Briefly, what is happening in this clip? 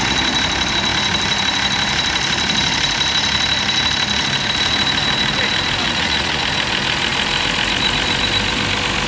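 Steady rush of surf and wind with a tractor engine running underneath.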